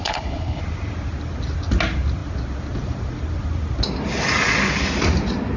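A pleated window blind being handled by its bottom rail: a sharp double click just after the start, another click about one and a half seconds in, then a brief rustle with a last click near the end.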